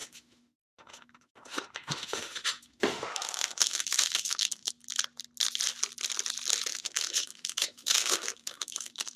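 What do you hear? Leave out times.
A trading card box being opened, with a few knocks and clicks.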